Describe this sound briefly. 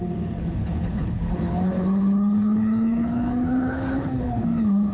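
Lotus Elise's four-cylinder engine heard from inside the cabin, driven hard around a circuit. Its pitch climbs steadily through each gear with sharp drops at the shifts, and sinks as the car slows for corners, with road and tyre noise underneath.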